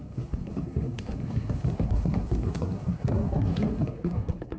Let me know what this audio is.
A group of people starting to run.